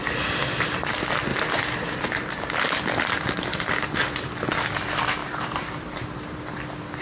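Plastic biscuit wrapper crinkling faintly as a dog noses at the packet: a string of small crackles, with one louder rustle about three seconds in.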